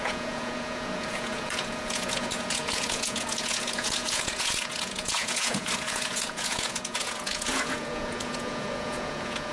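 Wrapper of a 2011 Panini Certified football card pack being torn open and crinkled by hand. A dense run of sharp crackles starts about one and a half seconds in and lasts about six seconds.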